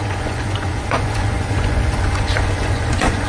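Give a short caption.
Gauge 0 model goods train rolling slowly past, its metal wheels ticking faintly on the track.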